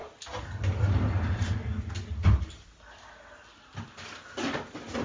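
Handling noise from pulling makeup and containers out of storage: low bumping and rustling, a sharp knock about two and a half seconds in, then a few light clicks and taps.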